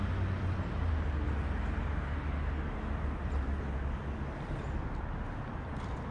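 Steady street noise: the low rumble of road traffic going by.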